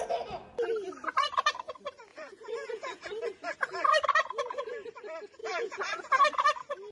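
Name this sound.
turkey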